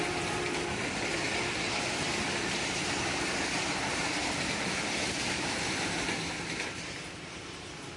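Passenger coaches of an express train rushing past at about 106 km/h: a loud, steady noise of wheels on rails. The noise drops off about seven seconds in as the last coach goes by.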